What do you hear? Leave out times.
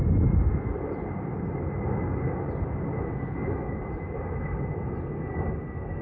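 Twin-engine widebody jet airliner passing overhead: the engine noise builds.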